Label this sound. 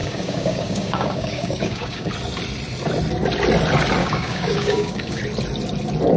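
running water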